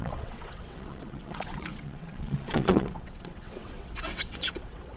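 Paddle strokes and water splashing and lapping around a small wooden sailing kayak as it is paddled into shallow water, over a low steady wash of wind and water. The sharpest splash comes about three seconds in, with a short cluster of lighter ones a second later.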